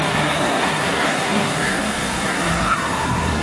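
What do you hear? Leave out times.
Class 166 Turbo diesel multiple unit running past close by, its underfloor diesel engines droning steadily.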